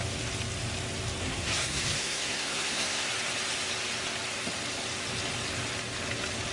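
Bone-in ribeye steaks frying in hot cooking oil in a skillet: a steady sizzle that grows louder about one and a half seconds in, as a second steak is laid into the hot pan.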